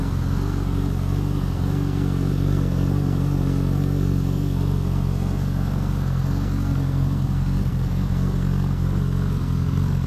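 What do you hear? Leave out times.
2018 Suzuki GSX-S1000F's inline-four engine idling steadily in neutral.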